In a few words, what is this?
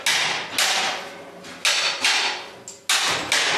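metal knocking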